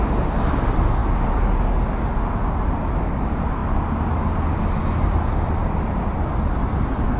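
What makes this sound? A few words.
road traffic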